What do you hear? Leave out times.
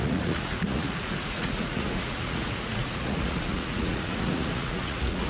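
Heavy rain pouring down in a dense, steady hiss, with a low rumble rising and falling beneath it.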